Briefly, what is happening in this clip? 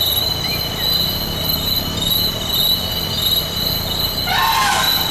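Crickets and other night insects chirping steadily in pulsing trills.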